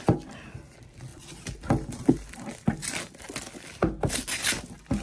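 Hands opening a cardboard toy box: plastic wrapping crinkling and tearing, mixed with light knocks and taps of the cardboard being handled. The crinkling comes in two louder bursts, about three seconds in and again just after four seconds.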